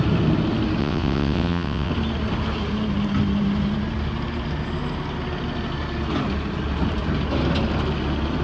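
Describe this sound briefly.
Automated side-loader garbage truck's diesel engine running while its hydraulic arm lifts and dumps wheeled carts.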